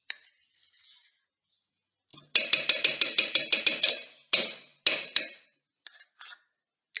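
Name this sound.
spoon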